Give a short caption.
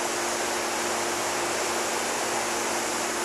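Compressed-air paint spray gun hissing steadily as paint is sprayed, over a steady low hum.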